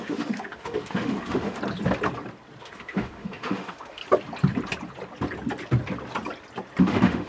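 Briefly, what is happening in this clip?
Choppy sea water slapping and splashing irregularly against the hull of a small boat, in uneven surges.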